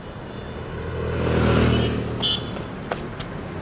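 A motor vehicle driving past, its engine and tyre noise rising to a peak about two seconds in and fading away, with a brief high chirp and a couple of light clicks after it.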